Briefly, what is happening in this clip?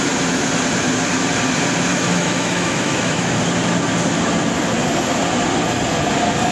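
Rio de Janeiro Metro subway train running along an underground station platform: a steady, loud rumble of steel wheels on rail.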